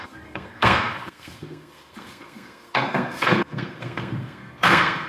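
Kitchen cabinet door knocking against the cabinet box as it is handled and hung: a sharp knock about a second in, a short run of clattering about three seconds in, and another sharp knock near the end.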